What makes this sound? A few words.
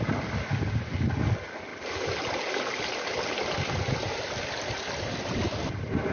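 rain and floodwater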